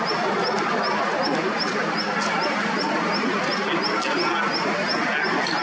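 Birds outdoors: one repeats a short, high chirp evenly, about three times a second, over a dense, busy background of chatter.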